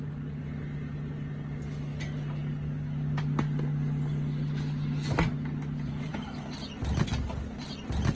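A king quail chick's wings flapping in a few short bursts as it flies up out of the brooder, after a sharp click about five and a half seconds in. A steady low hum stops about six seconds in.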